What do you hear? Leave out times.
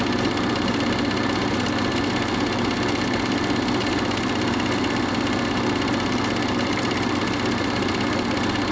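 Steady whirring of a film projector running, with a constant electrical hum beneath it, unchanging throughout.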